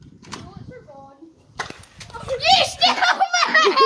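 Children shouting excitedly, loud and high-pitched from about halfway in, after a sharp click or two.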